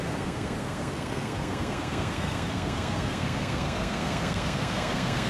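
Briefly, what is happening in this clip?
Spring-fed pool outflow pouring over a concrete spillway into churning whitewater: a steady rushing of water that grows gradually louder.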